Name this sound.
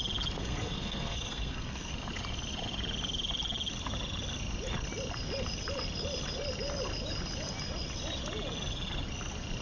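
insects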